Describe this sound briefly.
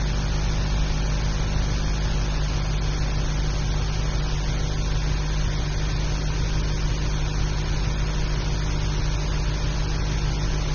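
Steady hiss with a low hum and no other events: the noise of a blank soundtrack on a silent film transfer.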